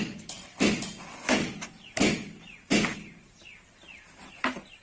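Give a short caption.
Kitchen knife chopping a banana flower on a plastic cutting board: a long run of sharp knocks from the blade striking the board, coming in spells with a few short pauses.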